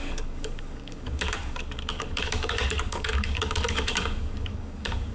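Typing on a computer keyboard: a quick run of keystrokes, densest from about one to four seconds in, with a few more keys near the end, over a faint low hum.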